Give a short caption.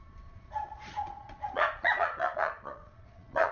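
Dogs whining and yipping in a near-continuous string of short high calls.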